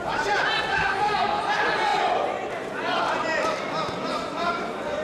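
Men's voices shouting and calling out, overlapping and echoing in a large sports hall.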